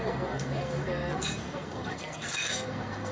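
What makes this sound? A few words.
café ambience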